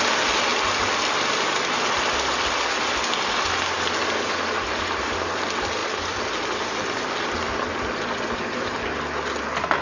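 Hot stock poured into a hot frying pan of toasted rice and mushrooms, sizzling and bubbling, the hiss slowly dying down as the liquid takes the heat. This is the first ladle of stock going into the rice. A single sharp click near the end.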